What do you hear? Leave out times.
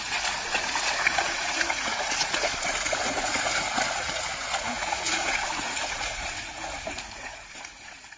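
Bulls' hooves and a wooden plough wading through a flooded, muddy paddy field.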